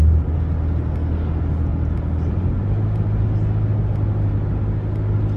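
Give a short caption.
Road and engine noise inside the cabin of a red Toyota minivan being driven: a steady low drone.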